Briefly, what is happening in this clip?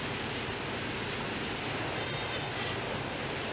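Baader 444 heading and gutting machine running while processing fish: a steady, even din of machinery mixed with a hiss like running water.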